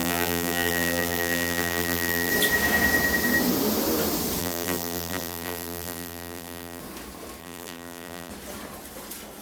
london, victoria station
recorded july 18, 2008.
London, Greater London, UK